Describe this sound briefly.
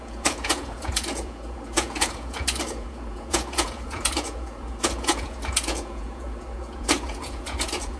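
Kodak Carousel 4400 slide projector changing slides on command from a wireless remote.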